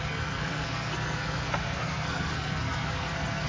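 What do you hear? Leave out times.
Steady low machine hum, with a few faint clicks as small plastic wire connectors are handled.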